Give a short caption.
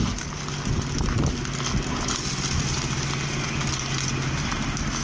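Street traffic.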